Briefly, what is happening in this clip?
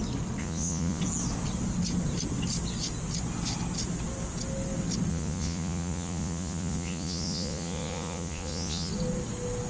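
Light ticks and clinks of small metal parts, a bolt and nut being worked by hand on a steel light-mount bracket, over a steady high hiss of outdoor background.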